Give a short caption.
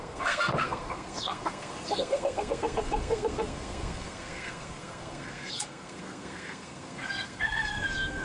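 Chickens clucking.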